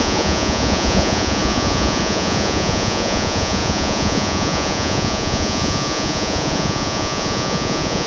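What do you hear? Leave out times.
Tissue paper making machinery running steadily: a loud, even mechanical noise with faint high tones that come and go.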